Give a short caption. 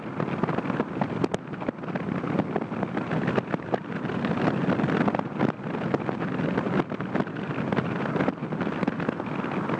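Wind buffeting a microphone held at the window of a moving car, over the car's tyre and road noise, with irregular gusty thumps.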